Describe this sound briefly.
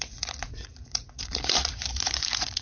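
Foil trading-card booster pack wrapper crinkling as it is handled.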